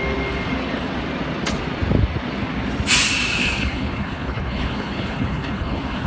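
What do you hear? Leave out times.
Steady machinery noise on an airport apron.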